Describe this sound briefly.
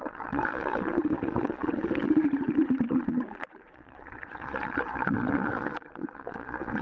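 Muffled underwater gurgling and sloshing of seawater picked up by a camera's microphone while submerged, swelling and fading in surges.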